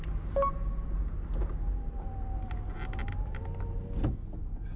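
A power window motor winding a window shut, a whine lasting a couple of seconds that ends in a thump as the glass seats, over the steady low running of the camper's engine. A short beep sounds about half a second in.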